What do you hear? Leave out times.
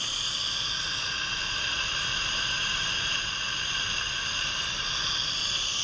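Cold gas venting from a Chart cryogenic phase separator: a loud, steady hiss with faint whistling tones that waver slowly in pitch. It is the vent blowing off boil-off gas while the freshly filled system cools down.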